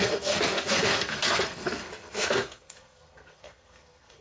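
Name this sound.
sandpaper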